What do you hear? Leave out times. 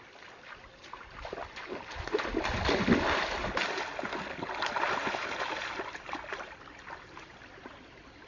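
Shallow stream water splashing and sloshing as a person wades and gropes with her hands underwater for fish, over the stream's steady flow. The splashing comes and goes in several louder spells.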